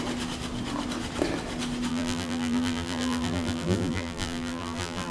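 Cheese being grated on a fine hand grater: quick, repeated faint scraping strokes.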